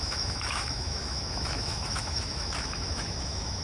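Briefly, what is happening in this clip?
A steady, high-pitched insect chorus, with footsteps and rustling as someone walks through grass and brush.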